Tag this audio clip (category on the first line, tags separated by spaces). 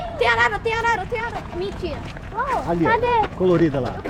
Soundscapes > Nature
crowd children amazon nature brazil INPA soundscape sound-studies manaus amazonas walla brasil field-recording birds